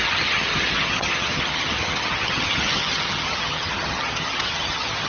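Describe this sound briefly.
Steady rain hiss.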